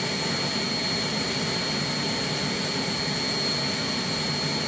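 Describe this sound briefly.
Turbomeca gas-turbine engine running on a test stand with a steady high whine over the roar of its exhaust.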